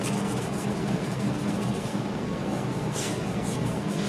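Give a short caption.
Paintbrush stroking and dabbing oil paint across a canvas panel.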